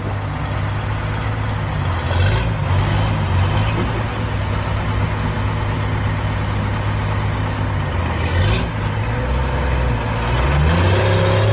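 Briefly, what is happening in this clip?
Warner Swasey 45-ton truck crane's engine running.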